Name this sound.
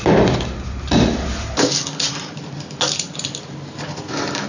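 cordless drill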